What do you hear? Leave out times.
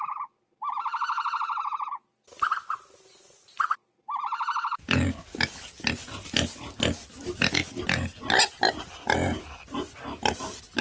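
A run of animal calls. First come a few short calls, each held at one steady pitch.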